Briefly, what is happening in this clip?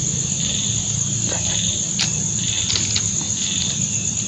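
Insects, crickets, chirping faintly.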